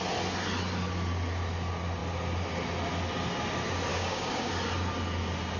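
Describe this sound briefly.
Great Western Railway Intercity Express Train, a Hitachi bi-mode set on its underfloor diesel engines, moving past along the platform.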